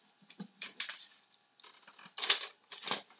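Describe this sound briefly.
Sheets of paper rustling and sliding as they are handled, in several crisp bursts.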